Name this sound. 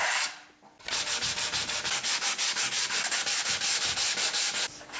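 router, sanding block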